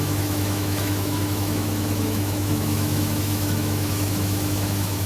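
Steady low machine hum with a constant higher tone and an even airy hiss over it, unchanging throughout.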